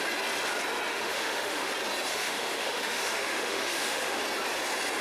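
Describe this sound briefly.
Covered hopper cars of a Norfolk Southern grain train rolling past close by, their steel wheels clicking in a steady repeating rhythm over the rail joints.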